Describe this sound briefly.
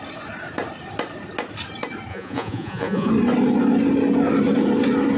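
Heavy curved butcher's cleaver chopping mutton on a wooden log block.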